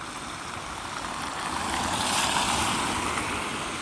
Sound effects > Vehicles
car rain 11
car, engine, rain, vehicle